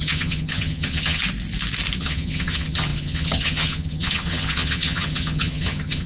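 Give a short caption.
Thin plastic bag crinkling and rustling as it is handled with loose diamond-painting drills.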